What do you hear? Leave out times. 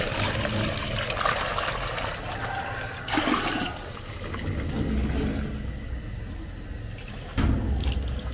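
Water pouring and splashing.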